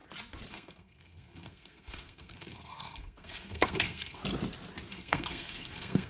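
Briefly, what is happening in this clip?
French bulldog biting and tearing a cardboard shipping box.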